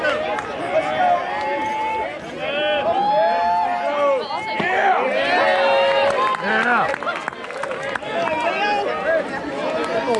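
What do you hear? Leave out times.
Spectators chattering: many voices talking at once and overlapping.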